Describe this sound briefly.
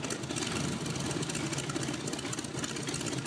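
Propeller aircraft engine mounted on the back of a VW Beetle, running steadily with its propeller turning.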